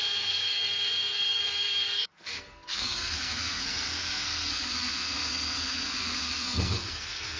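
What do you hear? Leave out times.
Cordless drill running steadily as it drills out a hole in a metal planter row-unit part.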